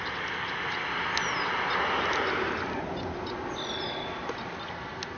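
Small birds chirping in a marsh, with scattered high chirps and a few short downward-sliding whistles, over a steady rushing background noise that swells for a couple of seconds and then drops off abruptly about halfway through.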